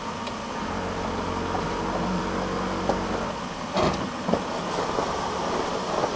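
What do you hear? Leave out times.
Four-wheel drive crawling slowly along a rough dirt track, heard from inside the cabin.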